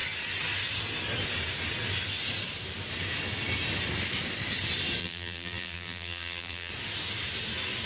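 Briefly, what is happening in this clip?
Railroad cars rolling past, their steel wheels squealing against the rails with a steady high hiss and short high-pitched squeals coming and going.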